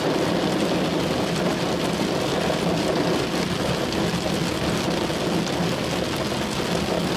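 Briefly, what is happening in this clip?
Rain falling on a car's windshield and body, heard from inside the moving car. It runs as a steady hiss over the car's road and engine noise.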